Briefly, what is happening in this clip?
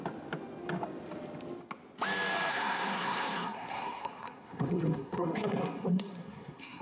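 Clicks, knocks and clatter of parts being handled and refitted in a car's engine bay during reassembly.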